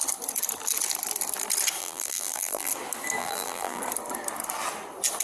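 Handcuffs and police belt gear clicking and jingling in quick, sharp ticks while a person's hands are held behind her back for cuffing, with clothing rustling against the body camera. The clicks come thickly in the first couple of seconds and again in a short cluster near the end.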